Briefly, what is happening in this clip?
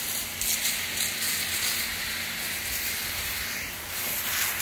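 Fire hose nozzle spraying a jet of water.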